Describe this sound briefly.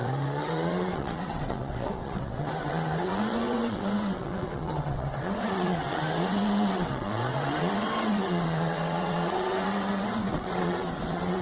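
Rallycross car engine heard from inside the cockpit, revving up and falling back again and again as the car is driven hard through the gears and corners.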